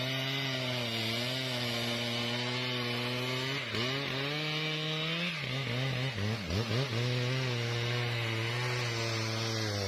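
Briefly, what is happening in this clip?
Large professional chainsaw at full throttle, cutting into the base of a thick trembesi (rain tree) trunk.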